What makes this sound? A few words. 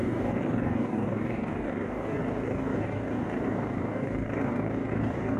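motorcycle engine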